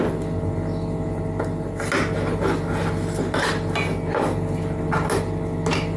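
Kitchenware knocks and clinks: about six sharp, irregular knocks of utensils or containers against a bowl, over a steady low hum.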